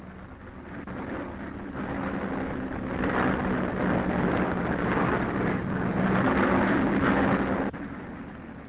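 Fighter planes' piston engines droning as a squadron takes off. The sound swells over the first few seconds, then drops off sharply near the end to a fainter hum.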